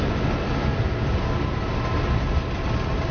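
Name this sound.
jet airliner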